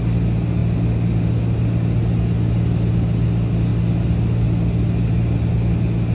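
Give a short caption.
Aircraft engine running steadily with a constant low drone, heard from inside the cabin.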